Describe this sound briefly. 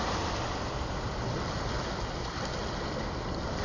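Ocean surf breaking and washing on the beach.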